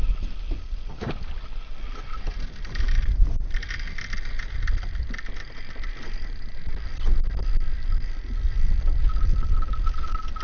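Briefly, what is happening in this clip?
Wind buffeting the microphone as a steady low rumble.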